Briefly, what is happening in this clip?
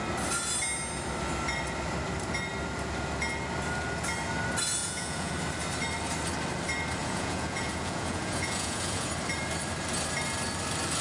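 Union Pacific diesel locomotive running loudly at a grade crossing, stopped after locking up and trying to get moving again, with a steady rumble and a faint, slowly shifting whine.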